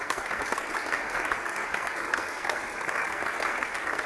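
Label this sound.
applause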